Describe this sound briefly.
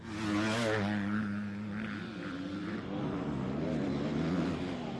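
Several single-cylinder motocross bikes racing past, their engines revving up and down with the throttle and gear changes and overlapping one another.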